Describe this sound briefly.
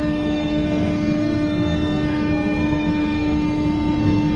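A 201 series electric train running, heard from on board.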